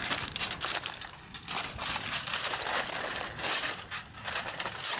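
Aluminum foil crinkling and crackling as hands fold the sheets over into a large food packet. It is a loud, dense run of irregular crackles with a couple of brief lulls.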